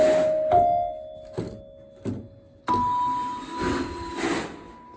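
Skinner organ harp stop played note by note, its strikers hitting the bars, which ring and die away slowly: a note at the start, a slightly higher one under a second in, and a higher note about three seconds in that rings on. A few light knocks near the end.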